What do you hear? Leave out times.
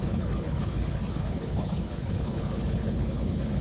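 Iveco Crossway bus engine running steadily under way: a low drone with a constant thin whine through it.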